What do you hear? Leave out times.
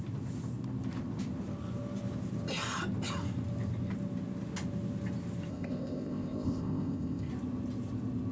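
Heard from inside an ICE 2 high-speed train carriage.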